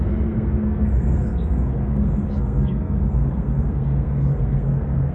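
Outdoor ambience: faint, scattered bird chirps over a steady low hum.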